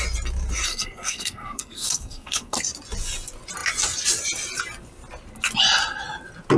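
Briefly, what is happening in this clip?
Chopsticks and spoons clicking and tapping against disposable food containers while eating, in scattered sharp ticks.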